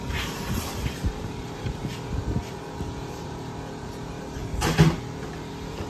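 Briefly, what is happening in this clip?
Handling noise of items being picked up and set down on a table.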